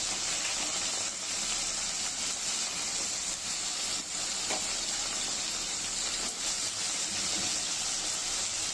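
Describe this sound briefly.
Crab pieces frying in hot oil in a steel wok, a steady loud sizzle. A metal spatula stirs them.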